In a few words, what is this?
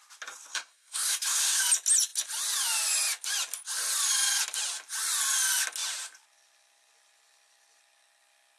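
drill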